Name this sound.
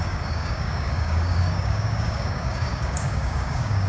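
utility vehicle engine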